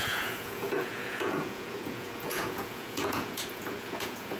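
Several sharp plastic clicks and knocks, irregularly spaced, as a garden-hose spray nozzle and its fittings are handled and set against a bathtub.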